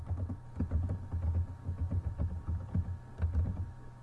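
Typing on a computer keyboard: irregular keystrokes, each with a dull thud.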